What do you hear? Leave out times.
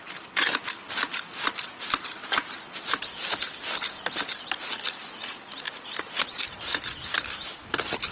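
Long-handled garden shears snipping grass: many sharp blade snips in quick succession as the blades close again and again on the grass.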